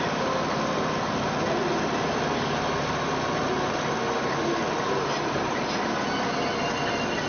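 Mercedes-Benz 208 D van's diesel engine running steadily, heard from inside the cab.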